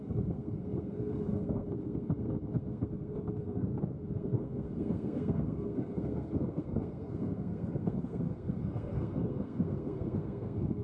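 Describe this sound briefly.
Rhaetian Railway electric passenger train running uphill, heard from a carriage window: a dense, steady rumble of wheels on rail.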